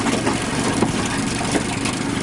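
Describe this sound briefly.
Small boat outboard motor running steadily at low trolling speed, heard from aboard the boat; the owner says it won't run at high speed but is running all right. A few faint clicks are scattered through it.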